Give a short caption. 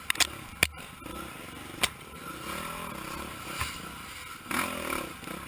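Dirt bike engine revving up and down as it climbs rough forest single track, heard from the rider's helmet.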